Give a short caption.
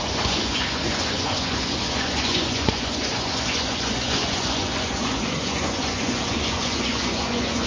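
Steady rushing water-like noise of a large aquarium tank's circulation.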